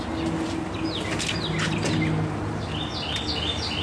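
Birds chirping outdoors, ending in a quick run of short falling chirps. A single sharp click about two seconds in, over a faint low steady hum.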